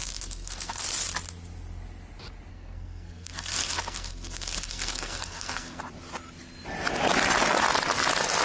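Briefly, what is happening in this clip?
Car tyre rolling over a plastic packet of red kidney beans: a long, loud crinkling and crackling of plastic as the packet is crushed and bursts. A quieter stretch with a low steady hum follows.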